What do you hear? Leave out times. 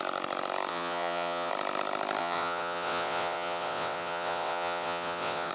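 John Deere 40V two-stroke chainsaw running at high throttle while cutting through logs, its engine pitch dropping and rising again several times between cuts.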